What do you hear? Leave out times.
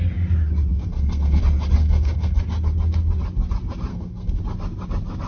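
Paintbrush scrubbing acrylic paint onto a stretched canvas.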